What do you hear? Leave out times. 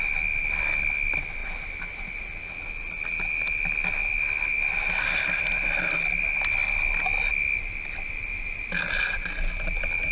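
Steady high-pitched chorus of night insects, running unbroken.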